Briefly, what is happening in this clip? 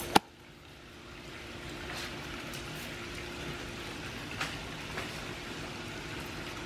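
Steady splash and trickle of water spilling into a backyard swimming pool.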